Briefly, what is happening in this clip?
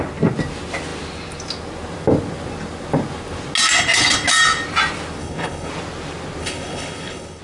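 Metal measuring spoon knocking and clinking against a stainless steel tray and other metal utensils: a few separate sharp knocks.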